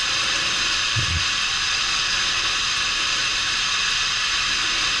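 Steady background hiss of room tone, with one faint soft low thump about a second in.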